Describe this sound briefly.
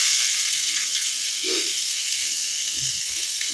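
Raw meat pieces sizzling in hot oil in an aluminium kadai over a wood fire.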